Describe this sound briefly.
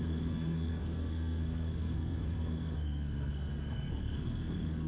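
A model aeroplane's motor and propeller running close to the microphone while the model moves along the ground, a steady drone with a high whine.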